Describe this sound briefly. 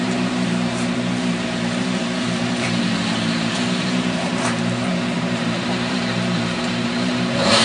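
Citroën C4 WRC rally car's turbocharged four-cylinder engine idling with a steady hum, its pitch dipping slightly a couple of times.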